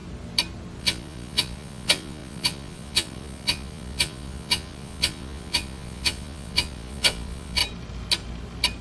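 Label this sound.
ticking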